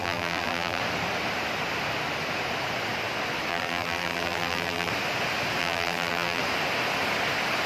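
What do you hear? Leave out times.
Heavy storm rain pouring down in a steady hiss.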